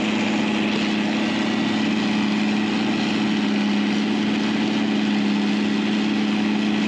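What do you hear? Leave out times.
Diesel farm machinery running steadily while a John Deere self-propelled forage harvester chops corn, heard from inside the following tractor's cab: a loud, constant engine drone with a low hum.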